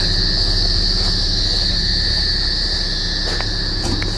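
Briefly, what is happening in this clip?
Crickets chirping in a steady high trill.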